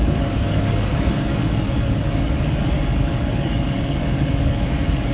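Vehicle travelling along a road: a steady, unchanging hum of engine, tyres and wind.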